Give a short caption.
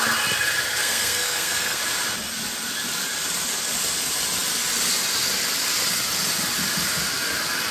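H0-scale Trix model train running on the layout track: a steady motor hum and wheel rumble.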